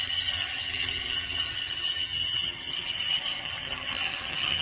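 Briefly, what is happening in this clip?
Tarot 450 Sport electric RC helicopter in flight: a steady high whine from its brushless motor and drive gears over the low hum of the rotor blades.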